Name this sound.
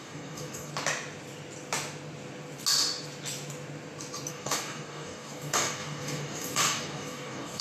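metal bowl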